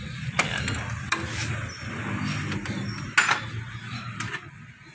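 Metal tools clinking and knocking a few times while a car's air-conditioning compressor is being taken off, over a low steady rumble. The sharpest knock comes about three and a half seconds in.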